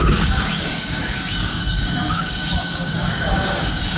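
Steady insect chorus holding several high droning tones, with a few faint chirps over it and a brief low thump at the very start.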